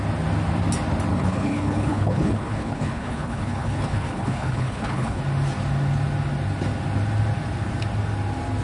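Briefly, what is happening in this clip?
Plastic engine undercover beneath a car being unfastened by hand: a few sharp clicks and knocks of its clips and fasteners over a steady low hum.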